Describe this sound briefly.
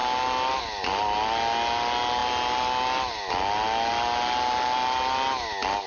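Stihl 070 two-stroke chainsaw at full throttle ripping a log lengthwise.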